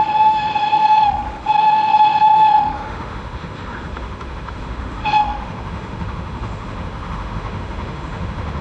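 Whistle of GWR 94xx-class pannier tank steam locomotive 9466. It gives one steady blast, breaks briefly, and blows again until about two and a half seconds in. A short toot follows a couple of seconds later. The rest is the quieter running noise of the approaching locomotive.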